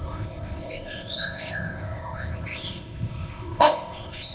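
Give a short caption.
Buceros hornbills calling: a run of short, gliding calls.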